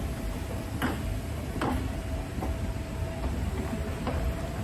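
Hitachi escalator running with a steady low rumble and a faint constant hum, broken by two sharp clicks about one and two seconds in.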